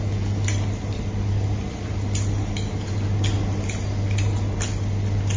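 A person eating rice by hand: a scattered series of soft, wet smacks and clicks from chewing and fingers working the food, about seven in all, over a steady low hum.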